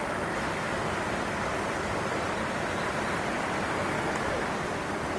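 Steady rushing background noise with faint, distant voices murmuring through it.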